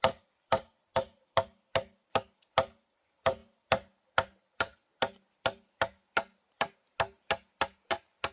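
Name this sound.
hand tool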